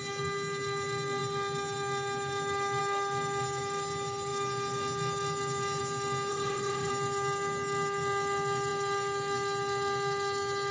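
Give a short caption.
AccTek AKM1325 CNC router spindle carving a wooden column on its rotary axis: a steady high whine with a rough cutting noise beneath it.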